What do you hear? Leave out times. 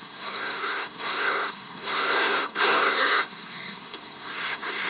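Wood lathe spinning a wood-and-resin disc while a hand-held gouge cuts it in short, repeated scraping strokes over the lathe's motor hum.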